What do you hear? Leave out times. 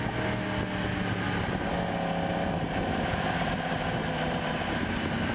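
2015 Yamaha R1's crossplane inline-four engine under way, heard from on the bike.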